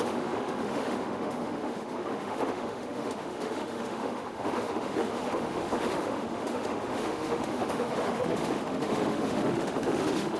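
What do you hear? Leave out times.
Vehicle driving, heard from inside the cabin.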